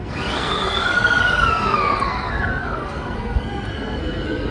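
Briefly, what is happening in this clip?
JR 209-series electric train pulling away from the platform.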